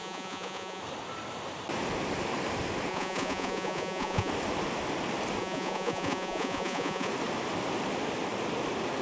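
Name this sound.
stream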